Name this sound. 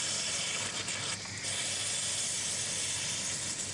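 hose water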